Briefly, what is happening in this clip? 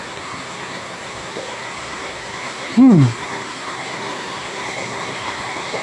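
Small waterfall cascading over rock: a steady rushing of water that grows slowly louder.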